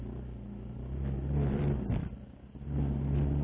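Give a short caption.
Racal MC 125 dirt bike's 125 cc single-cylinder engine under load on a muddy trail, the throttle opened and closed in about five bursts so the engine note swells and drops repeatedly.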